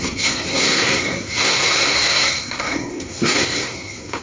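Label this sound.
sponge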